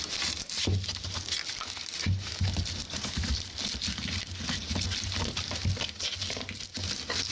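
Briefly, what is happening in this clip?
Stiff polypropylene broom bristles rustling and crackling under gloved hands as copper wire is threaded and pulled tight around them, with a dense run of small clicks and scratches.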